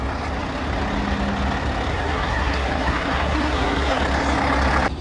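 Scania R580 tractor unit's V8 diesel running steadily as the truck pulls slowly up, growing a little louder. It cuts off sharply about four and a half seconds in.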